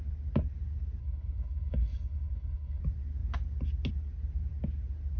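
Stylus tapping on an iPad screen: about eight light, irregularly spaced taps, the first the loudest, over a steady low hum.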